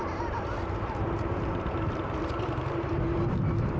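Boeing 787-9 airliner's jet engines running with a steady rumble and a steady hum, growing louder about two and a half seconds in.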